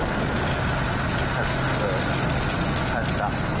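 Motorcycle riding along a street: a steady low engine hum under a wash of wind and road noise on the microphone.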